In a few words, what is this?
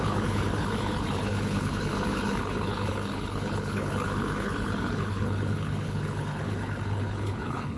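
motor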